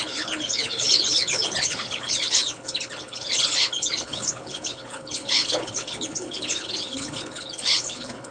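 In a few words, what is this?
finch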